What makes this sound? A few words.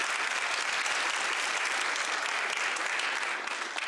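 applause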